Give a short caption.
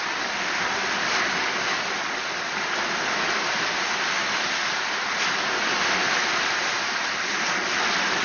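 Choppy waves washing and breaking against a rock jetty in the wind.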